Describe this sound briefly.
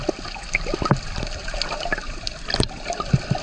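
Sea water sloshing, gurgling and splashing around a camera held at the surface and dipped underwater.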